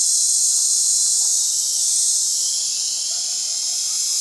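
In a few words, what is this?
insects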